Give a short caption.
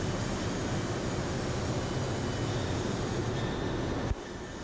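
Steady, loud industrial machinery noise with a low hum underneath: an overhead crane running as it hoists and carries a steam turbine's upper inner casing.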